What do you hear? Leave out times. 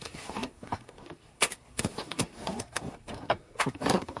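Plastic storage-cart drawers being slid open and shut and the toys inside handled, making irregular clicks and knocks.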